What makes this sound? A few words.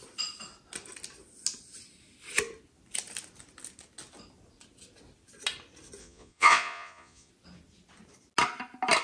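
handling noise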